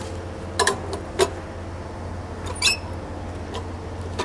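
Metal knocks and clanks as a blue suction hose is worked onto a slurry tanker's outlet coupling, four or five short knocks with a brief squeaky scrape about two and a half seconds in, over a steady low hum.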